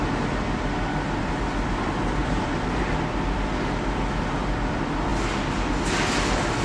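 Steady hum of industrial bakery machinery, with a louder hiss swelling up in the last two seconds.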